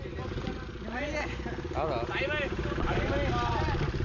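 Small two-wheeler engine idling steadily, with short bits of talk over it.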